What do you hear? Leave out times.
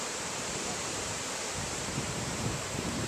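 Steady rush of water pouring over a wide river's low rocky cascades.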